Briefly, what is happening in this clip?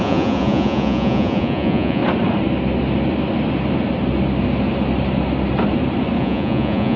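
JCB backhoe loader's diesel engine running steadily as the backhoe arm digs into the hillside, with a few faint knocks.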